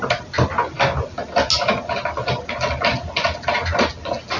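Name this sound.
screwdriver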